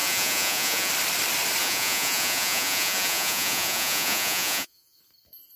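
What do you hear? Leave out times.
Loud, steady rush of a small waterfall cascading over rock steps.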